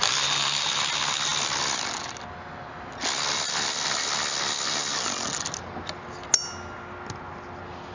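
Cordless electric ratchet with a Torx bit running to back out trim screws from a convertible top's frame, in two runs of about two and a half seconds each with a short pause between. A few small clicks follow near the end.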